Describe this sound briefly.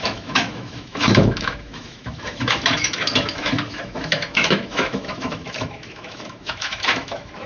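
Cables and plastic connectors being handled and pulled out of a steel desktop PC case.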